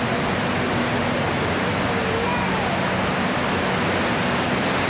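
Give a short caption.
Water cascading down the walls of the 9/11 Memorial reflecting pool, a steady rush of falling water.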